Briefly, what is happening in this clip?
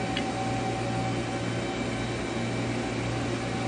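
Steady hum of running workshop machinery.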